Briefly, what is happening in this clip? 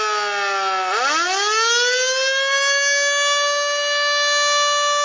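Federal Signal Model 2 electromechanical fire/alert siren sounding an attack signal, a rising and falling wail.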